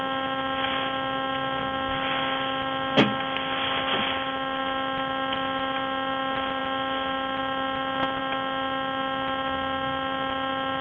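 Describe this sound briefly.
Steady electrical hum with a stack of evenly spaced overtones, running unchanged throughout.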